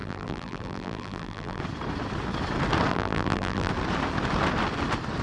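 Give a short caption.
A team of horses hauling a heavy lifeboat on its wheeled carriage along a wet road, with wind on the microphone, growing louder as the team draws near.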